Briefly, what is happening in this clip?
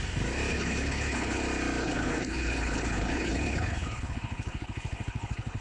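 Dirt bike engine running steadily at low revs.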